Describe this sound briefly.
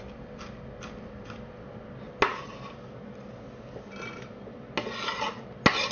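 A kitchen knife scraping diced onion off a wooden cutting board.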